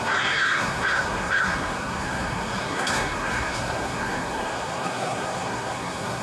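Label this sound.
crow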